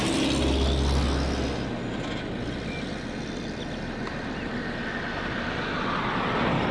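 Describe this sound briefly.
SU42 diesel locomotive approaching slowly with its engine running in a steady low hum.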